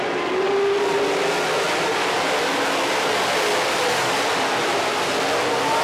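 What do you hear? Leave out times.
A field of dirt-track modified race cars running at speed, their V8 engines rising and falling in pitch as they work around the oval.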